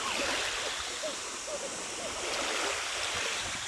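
Shallow water sloshing and splashing steadily around a person's legs as he wades through it.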